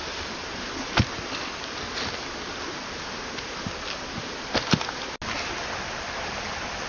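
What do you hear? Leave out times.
A steady rush of a small stream, with scattered sharp knocks and clicks as rocks and sticks are handled and set around a fire pit.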